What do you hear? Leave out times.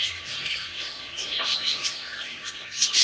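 Budgerigars chattering.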